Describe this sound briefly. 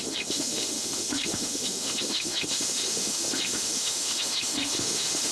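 DR class 35.10 steam locomotive 35 1097-1 moving slowly past, with a steady hiss of steam and a quick run of sharp metallic clicks from its wheels and running gear over a low rumble.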